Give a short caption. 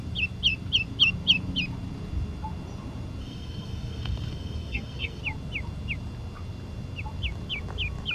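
Duckling peeping.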